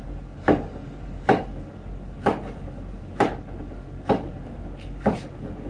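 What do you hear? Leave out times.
Cleaver chopping a peeled bottle gourd on a cutting board.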